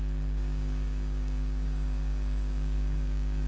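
Steady electrical mains hum, a low buzz with a row of overtones, over constant hiss on the recording.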